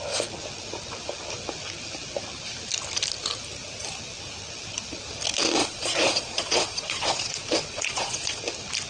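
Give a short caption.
Close-miked eating of rice with paneer masala curry and crushed papad: irregular sharp crunches and chewing.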